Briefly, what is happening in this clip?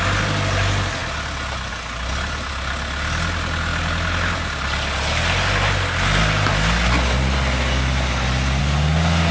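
Land Rover engine revving up and down under load as the truck climbs a steep muddy bank.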